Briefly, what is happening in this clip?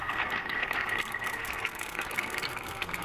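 Many glass marbles rolling down wooden tracks with carved zigzag grooves: a steady rolling rumble thick with rapid clicks as the marbles knock against the wood and each other.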